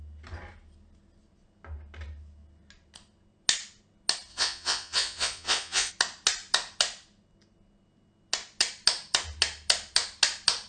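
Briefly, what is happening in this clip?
Hammer tapping on the seized cutting-wheel head of a manual can opener to knock the wheel loose.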